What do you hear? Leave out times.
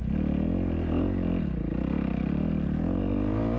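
Dirt bike engine heard from on the bike, its pitch rising and falling again and again as the rider accelerates and eases off.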